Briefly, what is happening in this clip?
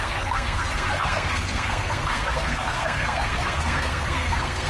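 Shallow river trickling and babbling over its bed between concrete channel walls. Under it runs a steady low rumble of road traffic from a busy road and bridge over the river.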